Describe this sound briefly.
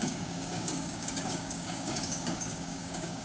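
Komatsu crawler excavator's diesel engine running steadily as the machine tracks down off a flatbed trailer.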